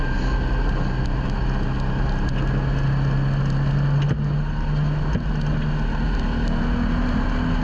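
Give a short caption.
Ministock race car's engine heard from inside the cockpit at racing speed.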